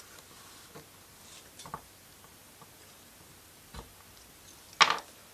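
Small wooden model-kit parts clicking and tapping as they are handled and pressed into place: a few light taps, then a sharper knock about five seconds in.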